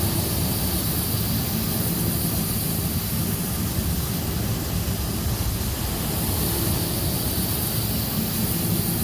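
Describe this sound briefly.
Steady mechanical roar of running machinery.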